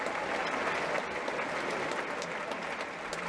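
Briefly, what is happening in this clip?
Large theatre audience applauding steadily, with sharp individual hand claps close by.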